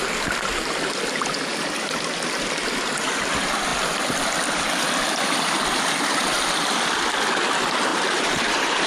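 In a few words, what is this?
stream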